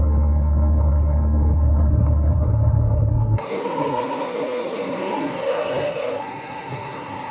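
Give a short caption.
Steady low drone of a Volvo FMX truck heard from inside the cab while driving.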